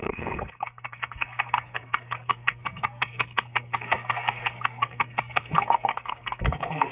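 Underwater pool sound through a submerged camera: rapid, even clicking, about six clicks a second, over a steady low hum, with a rush of water noise lasting about a second near the start.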